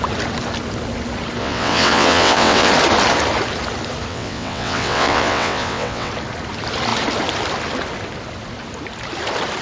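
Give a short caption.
Small waves washing onto a sandy beach.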